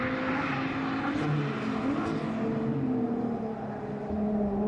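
Nissan R35 GT-R's twin-turbo V6 with an aftermarket HKS exhaust, driving on track under load, its engine note rising and falling as it changes speed.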